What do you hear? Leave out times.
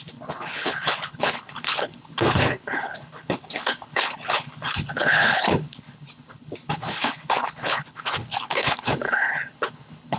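Sealed cardboard trading-card boxes being handled, set down and stacked on a table: scattered light knocks, taps and rustles.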